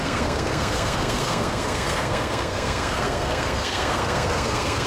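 Union Pacific intermodal train's double-stack well cars rolling past close by: a steady rumble and rattle of steel wheels on the rails, with one sharp knock about four seconds in.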